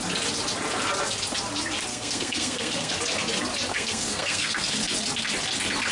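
Milk being poured from a metal can into a funnel and hose held to a baby elephant's mouth: a continuous splashing of liquid with many small spatters.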